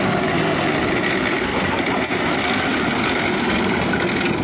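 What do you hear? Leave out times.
Tracked armoured personnel carrier driving up and passing close, its engine and tracks running.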